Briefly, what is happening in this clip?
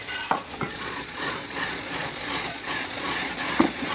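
Hand-held electric whisk running, beating egg yolks in a stainless steel saucepan, its wire whisk clattering against the pan.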